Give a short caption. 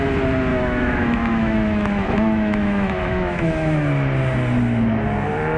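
Kawasaki Ninja ZX-10R inline-four running through an SC-Project CRT slip-on exhaust.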